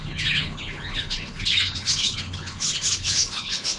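Small caged birds chirping rapidly, a dense, overlapping chatter of short high calls, over a faint steady low hum.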